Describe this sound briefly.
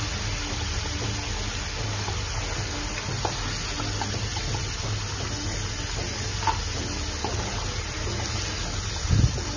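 Potato slices frying in hot oil in a pan, a steady sizzle.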